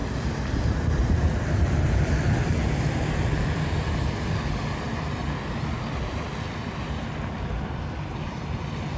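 A motor vehicle going by on the road, its tyre and engine noise loudest a second or two in and slowly fading away.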